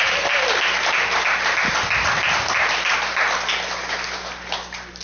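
A congregation applauding: many hands clapping that thin out and die away near the end.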